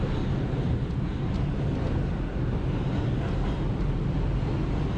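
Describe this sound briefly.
New York City subway train running between stations: a steady, loud rumble and rattle of the wheels on the track, with no change in pace.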